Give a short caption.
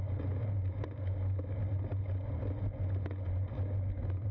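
Steady low rumble of wind buffeting and road vibration, picked up by a GoPro Hero 2 mounted on a moving bicycle's seat post.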